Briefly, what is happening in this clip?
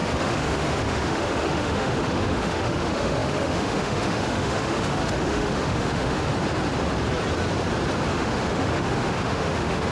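Niagara Falls' falling water making a steady, unbroken rush at an even level throughout.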